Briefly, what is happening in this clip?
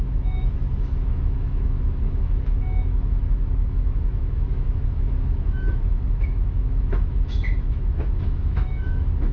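Double-decker bus heard from its upper deck: a steady low engine rumble with scattered rattles and knocks from the body.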